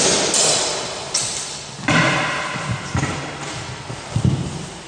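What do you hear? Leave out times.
Steel longswords clashing in a reverberant hall.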